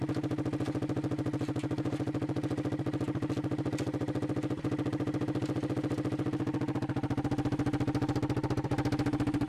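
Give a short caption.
Honda TRX200SX ATV's single-cylinder four-stroke engine running loud and steady as it drives the converted golf cart along.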